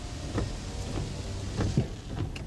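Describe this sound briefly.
Car interior on a rain-soaked road.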